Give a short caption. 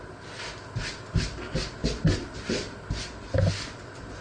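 A bag being handled and crinkled by hand.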